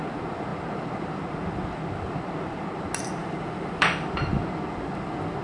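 Two sharp clinks a little past halfway, less than a second apart, from a metal spoon knocking against a dish, over a steady background hum.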